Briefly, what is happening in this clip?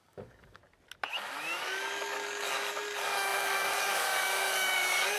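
Hilti SC 60W-A cordless rear-handle circular saw making a 45-degree bevel cut through framing lumber.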